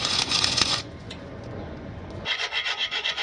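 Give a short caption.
Titanium Flux 125 flux-core welder arc crackling while running overhead beads on a car's exhaust.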